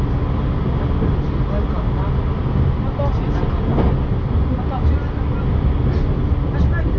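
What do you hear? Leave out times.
Steady running rumble of an electric train heard from inside the carriage, wheels rolling on the rails at speed.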